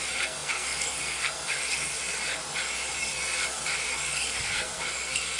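Tormach PCNC 1100 CNC mill peck-drilling a hole in an aluminum block with a twist drill. The spindle runs steadily, and the drilling noise changes in a cycle about once a second as the drill pecks in and retracts to break the chips.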